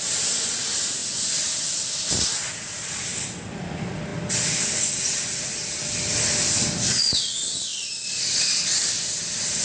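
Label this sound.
spray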